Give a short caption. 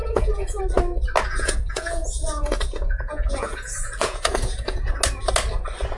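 Metal pry tool clicking and scraping along the seam of a plastic laptop bottom cover, with sharp irregular snaps and cracks as the cover's edge is forced.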